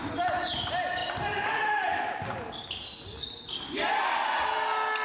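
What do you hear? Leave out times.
Basketball game in a sports hall: the ball bouncing on the court and players' voices calling, echoing in the hall.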